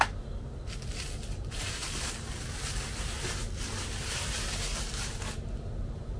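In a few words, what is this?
handling noise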